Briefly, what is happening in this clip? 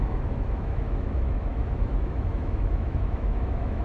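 Tokyu 2020 series electric train heard from inside while accelerating.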